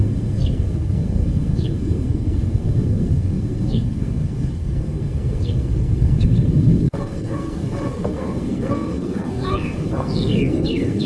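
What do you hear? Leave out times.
Songbirds calling.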